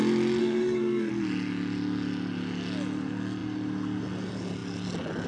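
Engine of a Ford Bronco II mud bog truck running hard at high revs through the mud pit on three wheels, one tire torn off. Its pitch drops a step about a second in, and near the end the steady note breaks up into a rougher, choppier sound.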